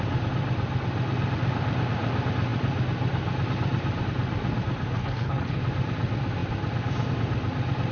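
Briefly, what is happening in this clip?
Triumph Bonneville T120's parallel-twin engine running steadily, its low note holding the same pitch throughout.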